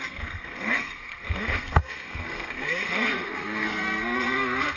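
85cc two-stroke motocross bike engine revving hard, its pitch repeatedly climbing and dropping as it accelerates and shifts, with wind rushing over a helmet-mounted microphone. A sharp knock about two seconds in.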